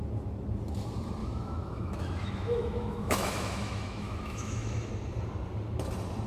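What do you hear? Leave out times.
Badminton rackets striking a shuttlecock in a fast doubles rally.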